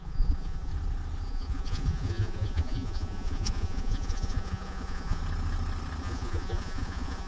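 Vehicle engine idling, a steady low rumble heard from inside the cabin, with faint voices murmuring a couple of times.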